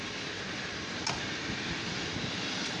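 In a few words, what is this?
passenger train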